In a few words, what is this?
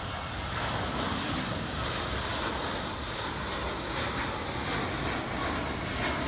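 jet engine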